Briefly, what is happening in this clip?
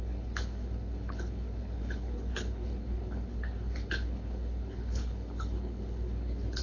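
Small dog chewing a green chew toy.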